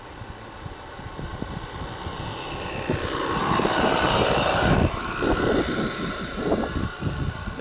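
Live-steam single-cylinder model speed boat running past at speed, its engine and hull spray swelling to a peak about three and a half to four and a half seconds in, then fading as it runs away.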